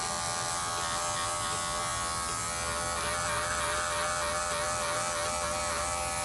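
Electric dog grooming clippers running with a steady buzzing hum while trimming the fur around a dog's paw pad.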